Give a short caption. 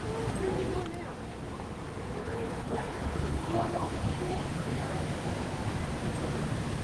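A steady, loud rushing noise like running water, with people talking faintly in the background.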